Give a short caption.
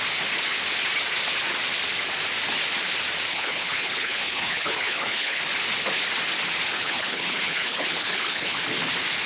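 Hailstorm: hail and heavy rain pelting down on pavement and lawn, a loud, steady hiss.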